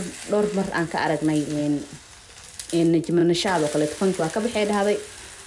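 A woman talking, with a short pause about halfway through.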